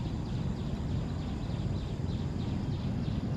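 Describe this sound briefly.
Outdoor forest ambience.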